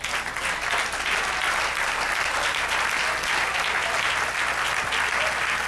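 A congregation applauding: a faint, even patter of many hands clapping, kept up without a break.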